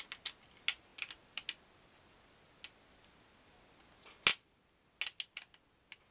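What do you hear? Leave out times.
Steel gearbox gears of an Adler MB250 motorcycle engine clinking and clicking as they are handled and slid onto their shafts.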